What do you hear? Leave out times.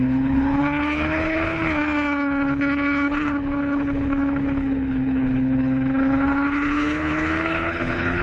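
Racing sport bike engine held at high revs, picked up by a camera mounted on the bike. The pitch climbs slowly through long pulls.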